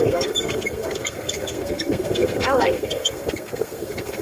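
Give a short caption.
Golf cart moving along, a continuous low rumble and rattle of the ride with wind on the microphone. Voices call out briefly a few times over it.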